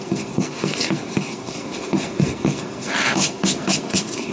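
Eraser rubbing on drawing paper to erase pencil lines: a few faint strokes, then a quicker run of about five strokes some three seconds in.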